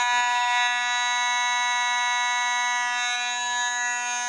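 Simplex 2901-9833 fire alarm horn sounding a loud, steady, unbroken buzzing tone: a Simplex 4207 panel put into alarm by a pulled pull station.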